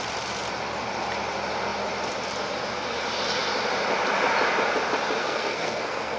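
Train of new Meitetsu 2200-series electric cars, towed unpowered by a diesel locomotive, rolling past: a steady rush of wheels on rail that swells a little about three and a half to four and a half seconds in.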